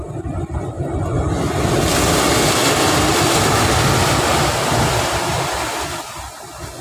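Sea waves surging in and breaking against the rocks below, swelling to a peak about two and a half seconds in and then washing out, with wind buffeting the microphone.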